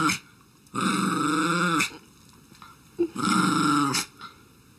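Small shaggy dog growling in drawn-out growls about a second long, each rising and falling in pitch, with short pauses between: one ends just after the start, two more follow, and another begins at the very end.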